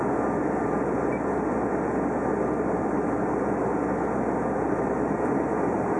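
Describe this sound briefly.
Steady in-cabin noise of a Bombardier CRJ700 regional jet on approach: the rear-mounted GE CF34 turbofans and rushing airflow, with a faint steady whine.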